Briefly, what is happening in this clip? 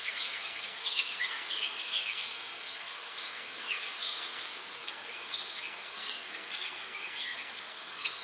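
Graphite pencil scratching on paper in short, quick strokes, in clustered runs, over a steady high-pitched, finely pulsing whine.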